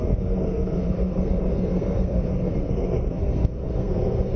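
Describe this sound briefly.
Steady low rumble of a car driving at speed, with tyre, engine and wind noise heard from inside the cab.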